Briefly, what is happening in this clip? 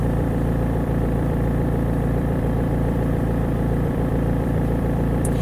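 Four-cylinder Bosch common-rail diesel engine idling steadily at about 850 rpm. The idle is even: a cylinder balance test taken at this idle gives per-cylinder speeds and fuel corrections close to zero, which is taken to mean the injectors are in good order.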